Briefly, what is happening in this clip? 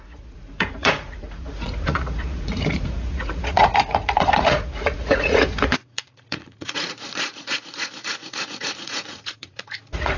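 A chef's knife chopping carrot on a wooden cutting board, with a quick run of sharp knocks. After a short near-quiet gap, there is a long stretch of rubbing and scraping on the board with scattered knocks, as minced vegetables are handled and a knife slices raw squid.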